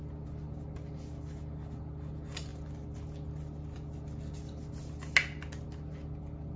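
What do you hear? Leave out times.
Paper and thin card packaging being handled: soft rustles and light ticks as the white paper insert sleeve from an iPad box is turned and folded, over a steady low hum.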